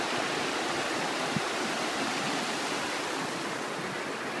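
Steady rush of a fast-flowing creek running over rocks, with a faint tap about one and a half seconds in.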